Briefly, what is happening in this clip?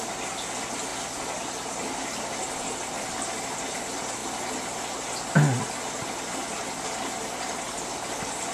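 Steady rush of water from a running aquarium filter and pump circulating the tank water.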